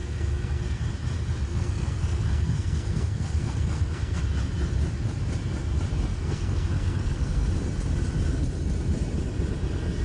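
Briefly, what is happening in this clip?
Freight cars of a slow-moving manifest train rolling past: a steady rumble of steel wheels on the rails with clicking over the rail joints.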